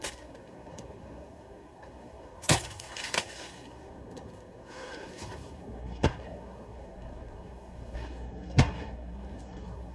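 Axe blows chopping wood on a wooden chopping block: five sharp chops spaced one to three seconds apart, the loudest about two and a half seconds in. A low steady rumble comes in about two-thirds of the way through.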